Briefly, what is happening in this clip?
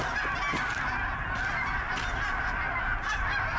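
Forklift working in the scrapyard. First clicks and metal rattling.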